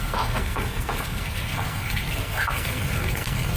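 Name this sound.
poultry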